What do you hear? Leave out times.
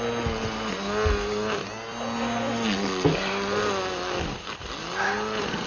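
Small electric motor of a handheld toy bubble fan buzzing as its plastic blades spin.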